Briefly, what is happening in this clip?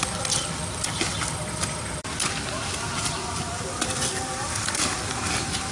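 Cauliflower leaves and stalks snapped and stripped off by hand: many irregular sharp cracks and crackles.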